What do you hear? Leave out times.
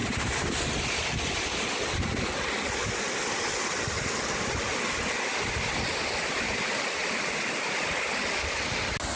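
Steady rush of a waterfall plunging down a cliff, with wind buffeting the microphone in low, irregular gusts.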